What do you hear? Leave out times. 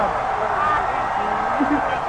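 Indistinct voices, with no clear words, over a steady background.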